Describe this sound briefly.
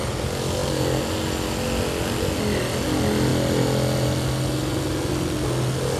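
Reciprocating saw with a metal-cutting blade running steadily while cutting through a nail under a wall's bottom plate, its motor pitch wavering a little as the load changes.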